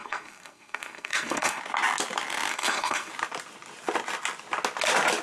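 Toy packaging being opened and handled: irregular crinkling and crackling of plastic and card.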